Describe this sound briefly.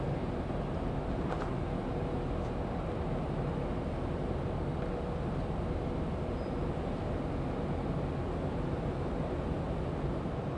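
The berthed ferry Ogasawara Maru's engines running, a steady low mechanical drone with a constant hum.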